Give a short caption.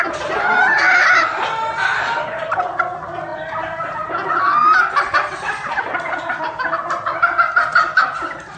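Many gamefowl chickens clucking and calling over one another, with scattered sharp clicks.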